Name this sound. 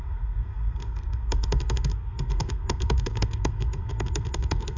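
computer keyboard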